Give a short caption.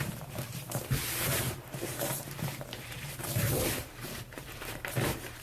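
Hands squeezing, crumbling and sifting a dry lemon-scented cleaning powder of crushed baking soda, Comet and chalk, giving soft crunching and pouring rustles that come and go in irregular handfuls.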